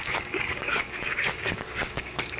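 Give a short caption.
Close-up eating of crisp green mango slices: bites and chewing heard as many small irregular crunches and wet mouth clicks.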